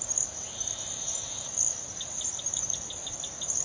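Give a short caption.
Evening chorus of crickets and other insects: a steady high-pitched trill.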